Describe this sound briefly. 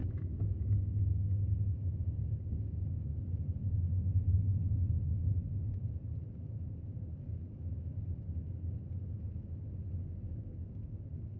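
Steady low rumble of a car driving on a wet road, engine and tyre noise heard from inside the cabin, with a few faint ticks scattered through it.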